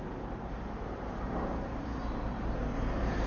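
A steady low mechanical hum, like a distant engine or motor running, swelling a little about two and a half seconds in. Faint light clicks of small metal carburettor parts being handled sit over it.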